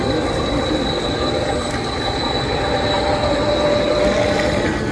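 Radio-controlled model boats running on the water, their small motors and propellers giving a steady whine with a churning background; one of the tones drops away near the end.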